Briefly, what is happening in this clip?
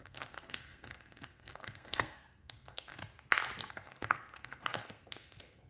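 Thin plastic packaging handled by hands: a plastic tray crinkling and clicking as small mermaid-tail glitter pots are pried out of it. The sound is a string of sharp clicks with a few longer crackly stretches.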